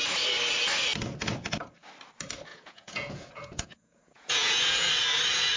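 DeWalt angle grinder running under load, grinding an old welded-on steel shim off a dozer's track roller frame rail. It runs steadily for about two seconds. Then there is a stretch of scattered clinks and scrapes with short gaps. From about four seconds in it grinds steadily again.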